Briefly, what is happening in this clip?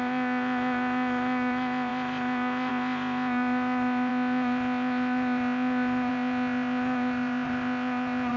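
Steady buzzing hum with many overtones on the analog FPV video feed's audio.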